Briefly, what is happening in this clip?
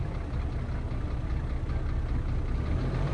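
Off-road 4x4's engine running at low revs as it crawls up a muddy trail: a steady low rumble that rises and falls a little with the throttle.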